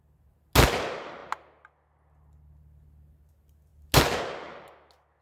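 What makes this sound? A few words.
pistol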